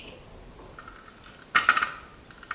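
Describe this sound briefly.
Sharp clicks and a brief clatter of hard plastic as a mouse knocks against a 3D-printed plastic mousetrap: one faint click.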